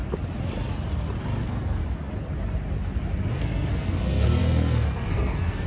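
Steady rumble of road traffic, with one vehicle's engine passing close and loudest about four to five seconds in.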